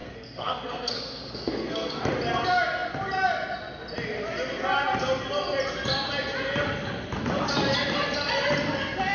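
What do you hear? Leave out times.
Basketball dribbled on a hardwood gym floor during play, with a steady run of untranscribed voices from players and coaches throughout.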